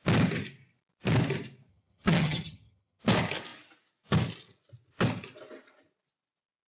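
Seven heavy blows about a second apart as someone smashes the windows of a Porsche Macan, each strike landing hard and trailing off over about half a second.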